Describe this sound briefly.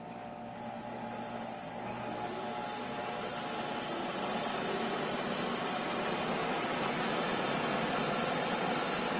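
Monarch 10EE lathe spindle and its DC drive running forward, speeding up to about 3,000 RPM.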